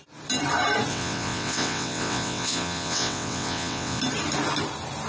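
Flat metal spatula stirring soft pumpkin and jaggery in a kadai, scraping and tapping the pan in sharp clicks about once a second, over a steady low sizzle as the mixture cooks down.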